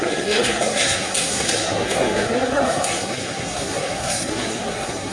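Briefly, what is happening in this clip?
Dishes and cutlery clinking at a busy buffet, in scattered sharp clicks, over a steady murmur of indistinct chatter.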